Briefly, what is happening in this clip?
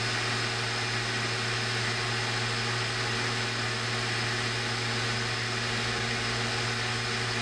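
Citizen M16 CNC Swiss-type lathe running: a steady machine hum with several held tones over a broad whir, holding the same level throughout.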